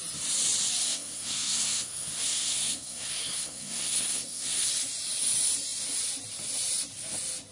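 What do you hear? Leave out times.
12¼-inch gauge miniature steam locomotive starting away with its train: steam hissing steadily from the open cylinder drain cocks.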